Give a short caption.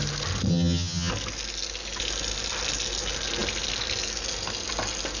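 Kitchen faucet running steadily into a stainless steel sink.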